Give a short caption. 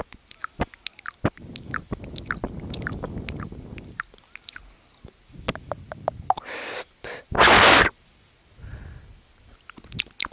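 ASMR mouth sounds made right against an earphone cable's inline microphone: rapid wet lip and tongue clicks.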